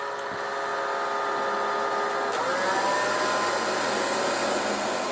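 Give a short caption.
Panasonic EH-NA50 hair dryer switched on and running at full power, drawing about 1,350 W: a steady rush of air with a motor whine that rises as it spins up.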